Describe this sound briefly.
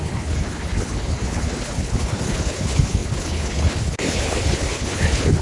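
Wind buffeting a phone's microphone on an exposed hilltop: a loud, gusting rumble that rises and falls.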